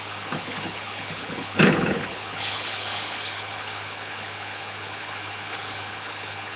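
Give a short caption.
Build plate of a resin 3D printer being unfastened and lifted off its arm by hand.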